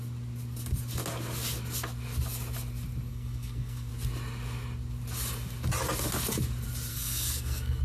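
Paintbrush and painting supplies handled on a wooden table: a few light taps and clicks, then a louder cluster of knocks and rattles about five and a half seconds in, over a steady low hum.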